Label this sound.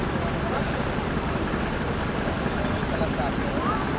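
truck engine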